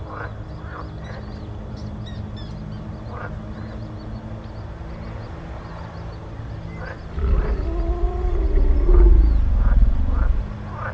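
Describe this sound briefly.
Horror swamp ambience track: a steady low drone with scattered short croaks and chirps.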